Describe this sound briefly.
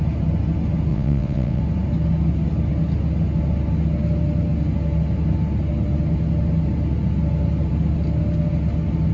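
Steady engine drone of the tractor pulling a grain cart, heard from inside its cab, with a combine working alongside.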